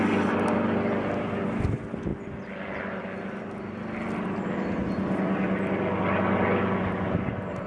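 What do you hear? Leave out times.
Schweizer 269 light piston helicopter flying low overhead.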